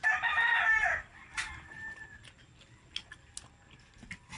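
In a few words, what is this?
rooster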